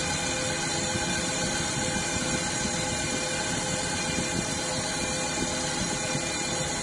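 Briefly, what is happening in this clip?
CNC wheel-repair lathe spinning an alloy wheel, a steady machine hum and whine with several fixed tones.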